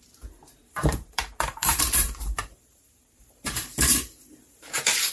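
Handling noises of a plastic stamping platform and card stock being picked up, moved and set down on a craft mat: quick clacks, knocks and rustles in three bunches, the busiest from about a second in to nearly three seconds.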